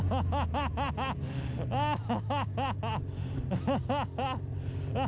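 A person laughing in several runs of quick "ha-ha-ha" pulses, over the low, steady idle of a vintage snowmobile engine.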